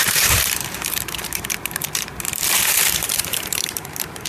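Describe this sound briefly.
Plastic packaging film and bubble wrap crinkling in repeated bursts as plastic-wrapped vegetables such as a napa cabbage are handled and moved around in a cardboard box.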